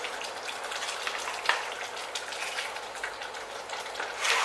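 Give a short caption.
Yogurt masala gravy sizzling in a stainless steel pan.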